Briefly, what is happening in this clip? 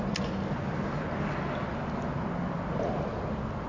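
A steady low mechanical hum runs throughout.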